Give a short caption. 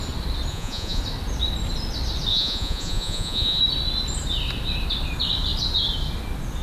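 Small songbirds singing faintly, with repeated short phrases and fast trills, over a steady low rumble and hiss.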